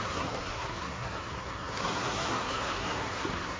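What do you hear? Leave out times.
Small choppy waves washing and splashing over the rocks at the water's edge, with wind rumbling on the microphone.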